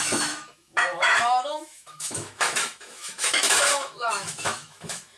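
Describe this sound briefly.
Pots, pans and dishes clattering and knocking against each other as they are shifted about in a crowded kitchen cupboard.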